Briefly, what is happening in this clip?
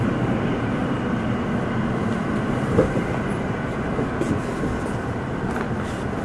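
Tokyo Metro Ginza Line 1000 series subway car running and slowing into a station, a steady rumble with a few short sharp sounds from the wheels and track.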